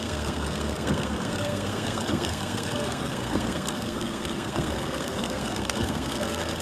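Heavy rain beating on a car's roof and windshield, heard from inside the cabin, over the car's engine running at speed. A steady noise throughout.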